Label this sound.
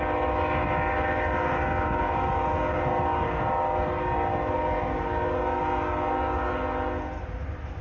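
train horn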